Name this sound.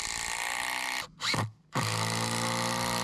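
drill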